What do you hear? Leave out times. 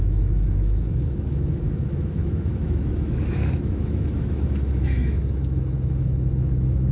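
Car cabin rumble while driving: steady low engine and tyre noise heard from inside the car.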